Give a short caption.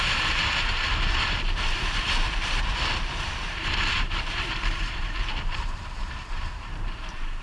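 Fishing boat under way, its motor running steadily with wind buffeting the microphone and water noise.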